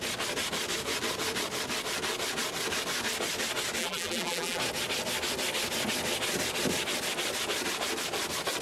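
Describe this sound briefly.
Hand sanding on a fibreglass canoe hull with 80-grit paper wrapped on a broad sanding block.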